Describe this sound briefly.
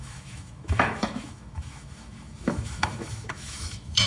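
Thin wooden rolling pin (oklava) rolling a sheet of yufka dough on a floured granite counter.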